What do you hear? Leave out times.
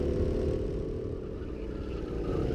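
Go-kart engine running hard at high revs, heard from on board the kart.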